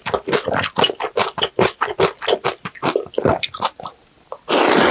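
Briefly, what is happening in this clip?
Close-miked eating of ramen noodles.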